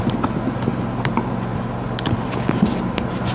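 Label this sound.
phone handling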